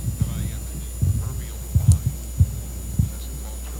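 A series of short, low thumps and bumps, about six in four seconds, over a steady low hum, with a faint murmur of voices in the hall.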